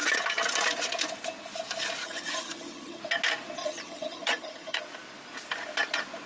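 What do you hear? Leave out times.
Folding aluminium camp table being set up: the collapsible metal frame and slatted roll-up top click, clack and rattle in irregular bursts.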